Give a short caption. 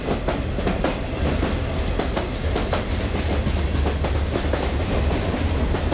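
CSX freight train passing close by: the diesel locomotive's low rumble.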